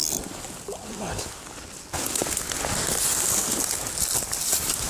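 Dry reed stalks crackling and rustling as a hand pushes down through them toward the water, much denser and louder from about two seconds in.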